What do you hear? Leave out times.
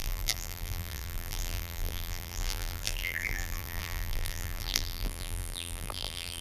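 Light, irregular knocks and clicks of wooden raft poles being handled and shifted.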